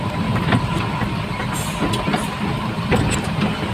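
Truck engine running at low speed, heard from inside the cab, with scattered short knocks and rattles as the cab rides over a rough dirt track.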